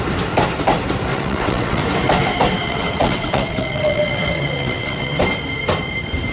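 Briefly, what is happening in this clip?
Keisei 3050-series electric train (set 3056) running past at low speed. Its wheels click over the rail joints, mostly in pairs, over a steady rumble and a steady high whine.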